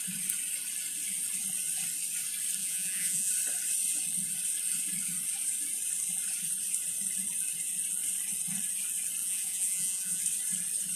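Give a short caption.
Shrimp and onions sizzling and bubbling in sauce in a frying pan.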